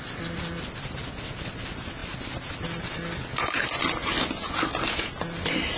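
Pepper being shaken out of its container onto cauliflower in a metal bowl: a quick cluster of sharp clicks and rattles about three and a half seconds in, then a few softer ticks, over faint room tone.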